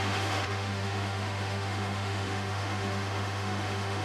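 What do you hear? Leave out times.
Metal lathe running with a steady hum while a round high-speed steel cutter turns a cast iron piston to size.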